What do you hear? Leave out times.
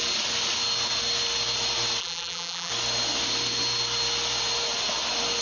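Bissell PowerForce Helix upright vacuum cleaner running steadily as it is pushed over carpet, with a thin high whine over the motor's rush.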